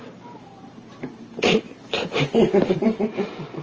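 A single sharp sneeze about one and a half seconds in, followed by soft, low voice sounds.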